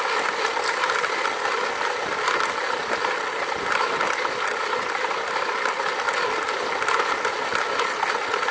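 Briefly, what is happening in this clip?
Road bicycle riding at speed: wind rushing over a bike-mounted camera's microphone together with tyre and road noise, with scattered clicks and rattles from the bike.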